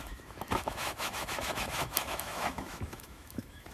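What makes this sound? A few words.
cloth rubbing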